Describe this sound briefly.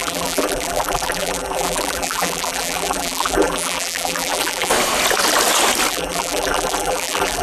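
Water splashing and trickling against a rowed sampan as the oars dip, with many small irregular splashes and drips.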